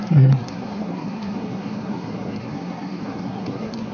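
Steady room hum from running machinery, with a constant low tone over a soft even noise. It is broken only by a brief low vocal murmur about half a second in.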